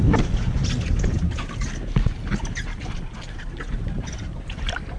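Steady low rumble of a fishing boat at sea with wind buffeting the microphone, and scattered light knocks, the sharpest about two seconds in.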